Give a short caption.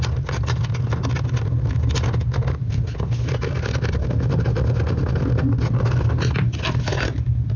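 Scattered clicks, taps and scrapes of the metal housing and plastic end caps of an electric insect killer being handled and fitted together.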